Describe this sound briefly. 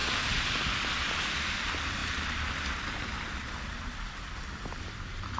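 A car passing on a slushy, snow-covered street.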